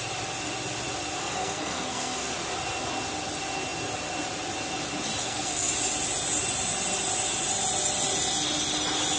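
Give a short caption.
A CNC router's spindle driving a small circular saw blade through aluminum sheet: a steady high-pitched whine with cutting noise.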